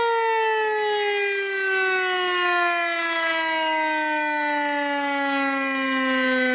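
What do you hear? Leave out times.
Outdoor warning siren of the tornado or civil-defense kind.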